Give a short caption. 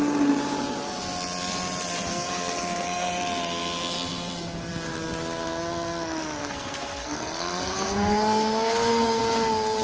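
Nitro model-airplane engine driving an RC fan boat's propeller, running with a steady high buzz.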